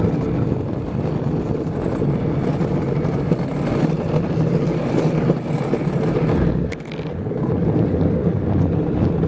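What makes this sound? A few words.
luge cart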